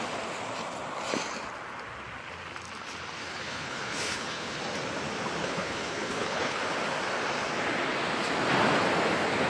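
Ocean surf washing up a pebble beach and drawing back, the backwash pulling the stones so they rattle under the hiss of the water. The wash swells near the start and again about eight and a half seconds in.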